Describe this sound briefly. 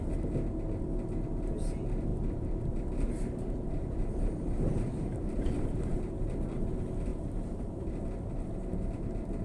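Irisbus Crealis 18 natural-gas (GNV) bus on the move: a steady engine and driveline drone with a constant whine held at one pitch.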